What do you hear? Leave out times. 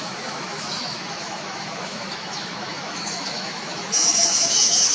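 Forest ambience of insects: a steady faint hum.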